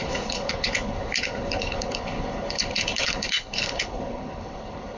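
Electric lighter clicking as it is fired to make sparks: a string of sharp, irregular clicks, thickest a little past the middle, over a faint steady hum.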